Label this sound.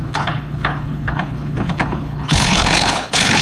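power tool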